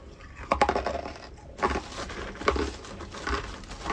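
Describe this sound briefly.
Hard ice being bitten and chewed close to the microphone: a dense, uneven run of sharp crunches and cracks.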